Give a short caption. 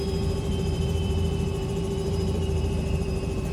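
Tour helicopter in flight, heard from inside the cabin: a loud, steady drone of rotor and engine with a constant hum.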